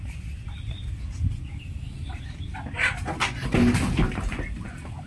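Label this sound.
poultry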